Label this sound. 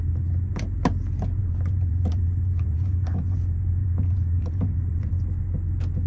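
power cable plug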